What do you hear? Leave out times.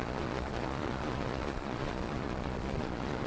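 Loud, steady wind rush on the microphone of a camera on a motorcycle riding at road speed, with the motorcycle's running and road noise underneath.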